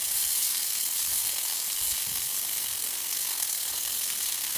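A vintage Paul Zeyssolff Model B lawn sprinkler running: a steady hiss of the water jet from its nozzle, with the ratcheting of its geared drive mechanism.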